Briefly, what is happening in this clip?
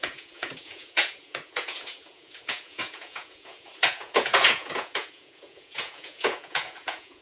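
Irregular light clicks, taps and knocks of a sonar transducer cable being straightened out and handled, its plug and cable tapping against hard surfaces.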